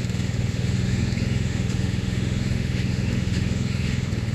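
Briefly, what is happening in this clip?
A small engine idling steadily: a constant low hum that does not rise or fall.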